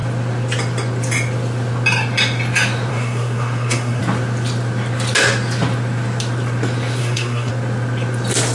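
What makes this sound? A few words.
cutlery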